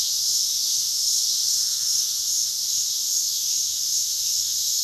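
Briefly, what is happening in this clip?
A steady, high-pitched chorus of insects shrilling in summer vegetation.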